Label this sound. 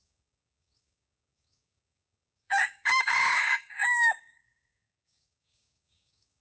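rooster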